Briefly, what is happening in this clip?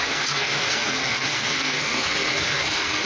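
Pneumatic die grinder with a round buffing wheel running steadily with a constant hiss, the air tool used to buff the rubber of a damaged tyre before a section repair.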